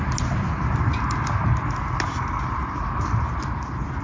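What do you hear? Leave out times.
Outdoor ambience: a steady low rush with a few scattered sharp clicks.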